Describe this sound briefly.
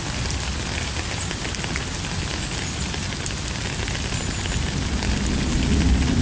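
Rain falling on a puddle and gravel path: a steady patter with scattered sharp drip ticks.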